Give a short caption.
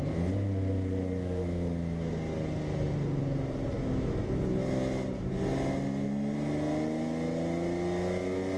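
BMW 325i's straight-six engine, heard from inside the cabin while it is driven hard on track. The revs repeatedly climb and fall through the corners.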